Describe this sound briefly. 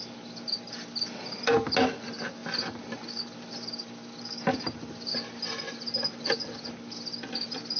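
Feeder crickets chirping continuously, a rapid train of high, thin pulses. A few sharp knocks break in.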